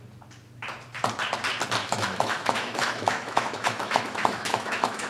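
A small group applauding, starting about a second in, with one nearby clapper's claps standing out at about three a second.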